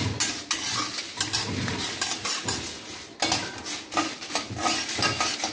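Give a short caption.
Metal spoon stirring and scraping white sesame seeds and dried red chillies around a kadai as they roast, in repeated short scraping strokes.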